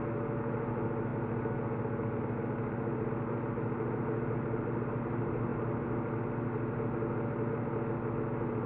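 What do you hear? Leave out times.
Steady mechanical hum at one unchanging pitch, running without a break.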